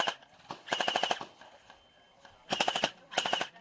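Battery-powered gel blaster firing full auto in short bursts, each a rapid rattle of shots over a steady high whine. The tail of one burst ends at the start, another burst comes about a second in, and two quick bursts come near three seconds.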